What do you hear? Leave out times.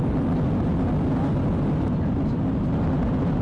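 Steady cabin noise of an Airbus A320 in flight: a loud, even, low rumble of engines and airflow heard from inside the cabin, without change.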